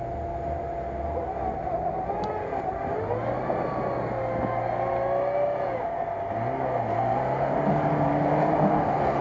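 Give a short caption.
Lada Niva engine revving up and falling back again and again as it labours through deep mud at low speed, with a steady thin whine under it.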